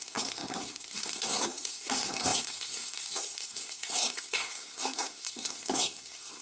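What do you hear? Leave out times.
A steel spoon scraping and knocking against a metal pan in quick repeated strokes as chopped leaves are stirred while they fry.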